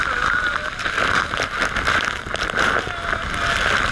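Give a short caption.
Drenching waterfall spray on a speedboat: a dense rush of falling water with heavy droplets pelting and crackling on the camera and microphone.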